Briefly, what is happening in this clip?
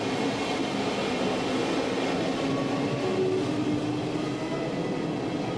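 SL X10p electric multiple unit pulling out and running past on the rails.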